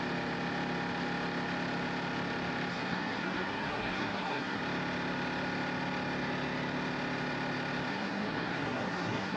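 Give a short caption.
Ducati Multistrada V2S's 937 cc V-twin engine running steadily on the move, over a steady rush of wind and road noise.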